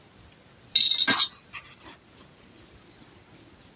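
A short scrape and a sharp click about a second in as a wood-mounted rubber stamp is picked up and handled on the craft desk, followed by a few faint ticks.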